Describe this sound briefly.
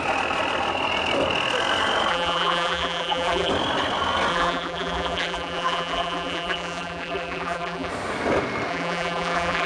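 Six-wheeled trial truck's engine working and revving under load as it crawls over rough, rocky ground, with a high whine rising and falling and scattered knocks.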